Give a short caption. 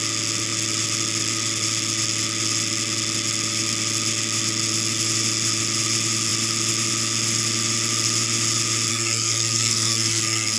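Vehicle engine running at a steady cruising speed, heard from a camera mounted on the moving vehicle, with a steady hiss of wind and road noise.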